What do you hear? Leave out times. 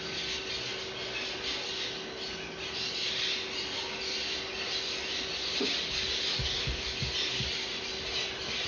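Many birds chirping and squawking in a continuous dense chatter, with a faint steady hum beneath and a couple of brief knocks.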